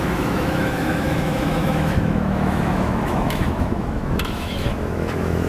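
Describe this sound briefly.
Road traffic.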